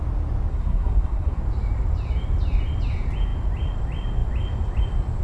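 A songbird singing a run of about ten short down-slurred whistled notes, roughly three a second, starting about two seconds in, over a steady low rumble and a thin faint high whine.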